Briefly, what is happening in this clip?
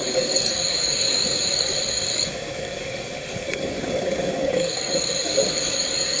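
Underwater sound of a diver breathing through a scuba regulator.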